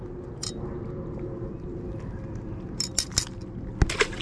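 Metal crab tongs clicking and clinking a few times, sharpest about half a second in and in a cluster near the end, over a steady low rumble of wind and open-air background.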